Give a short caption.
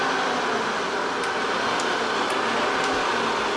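Vacuum cleaner running steadily, an even rushing noise of motor and airflow.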